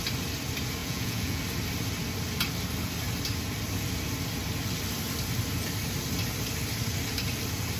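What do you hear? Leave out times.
Pork frying without oil in a stainless steel pan, sizzling steadily while a utensil stirs it, with a few light clicks of metal on the pan. A steady low hum runs underneath.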